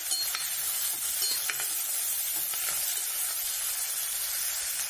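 Sliced onions with green chillies and curry leaves sizzling as they sauté in hot ghee and oil in a pressure cooker, stirred with a spoon that scrapes and clicks against the pan now and then. The sizzle cuts off abruptly near the end.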